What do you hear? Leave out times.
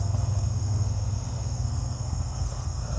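Steady high-pitched insect chorus over a low steady hum, with a few faint clicks as an iClimb folding camp table's frame and poles are handled and fitted together.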